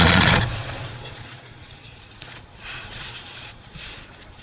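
Kenmore 158 sewing machine running a straight stitch through stretch knit fabric, stopping about half a second in. After that there are a few faint rustles of the fabric being moved.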